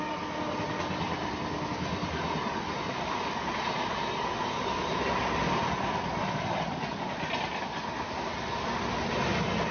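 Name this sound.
train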